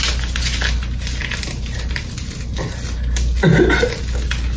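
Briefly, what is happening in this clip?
Small Pop Rocks candy packets being torn open and crinkled by hand, a run of light rustles and tearing.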